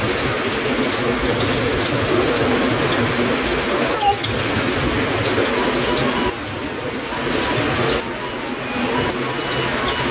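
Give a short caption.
Steady running water with a few brief knocks.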